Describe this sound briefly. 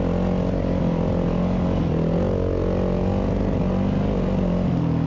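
Yamaha WR250F dirt bike's four-stroke single-cylinder engine running under way, its pitch rising and dipping again and again as the throttle is rolled on and off along the trail.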